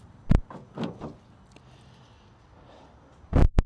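A pickup truck door shut with a single bang that fades out. About three seconds later come two loud bangs close together, as the Chevrolet Colorado's tailgate is dropped open.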